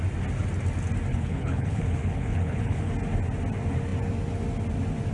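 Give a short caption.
John Deere S690 combine heard from inside its cab while harvesting wheat and unloading on the go: a steady low rumble from the engine and the threshing machinery, with a faint steady hum above it.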